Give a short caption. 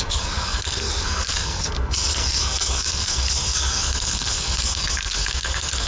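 Aerosol spray paint can hissing in long and short bursts, broken by brief pauses, as paint is sprayed onto a wall.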